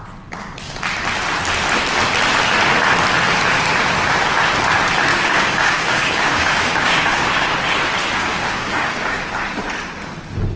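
Audience applauding in a concert hall, swelling up about half a second in and dying away near the end, as the soloist and conductor come on stage.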